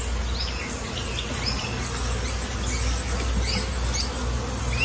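Honeybees from an opened package of bees humming as a low, steady drone, with short bird chirps scattered over it.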